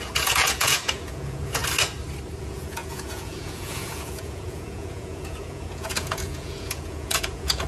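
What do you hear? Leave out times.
A ruler and a plastic strip clicking and knocking against the plastic chassis and paper path of an opened Canon inkjet printer as they are pushed in to clear jammed paper.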